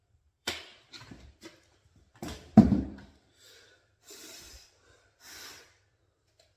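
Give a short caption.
Hard plastic parts of an electric paint sprayer being handled: a run of knocks and clatters.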